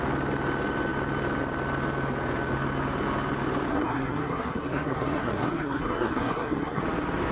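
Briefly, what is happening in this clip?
Helicopter hovering overhead: a steady, loud rotor and engine drone.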